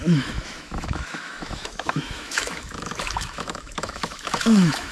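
Knocks, clicks and water sounds around a fishing kayak, with two short falling vocal exclamations, the louder one near the end.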